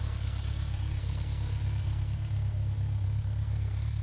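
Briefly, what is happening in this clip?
2014 Kawasaki Z1000's inline-four engine idling steadily.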